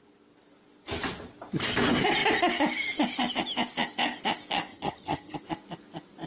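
A person laughing hard: a long run of quick "ha" bursts, about four a second, starting about half a second in and slowly fading away.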